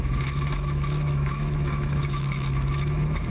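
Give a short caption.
ATV engines running.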